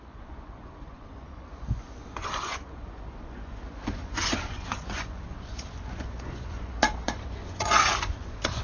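Steel brick trowel scraping and clinking against brick and mortar in a run of short, irregular scrapes, the loudest near the end. This is the sound of a bricklayer trimming off the mortar squeezed out of the joints as a brick is laid.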